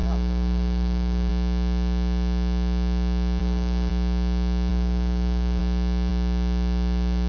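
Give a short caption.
Loud, steady 60 Hz mains hum with a ladder of overtones: a ground-loop hum that got into the camera's recording because the camera was powered from its AC adapter.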